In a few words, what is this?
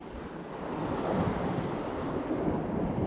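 waves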